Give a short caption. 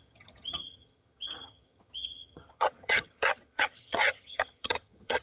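Chopsticks beating eggs in a small stainless steel cup.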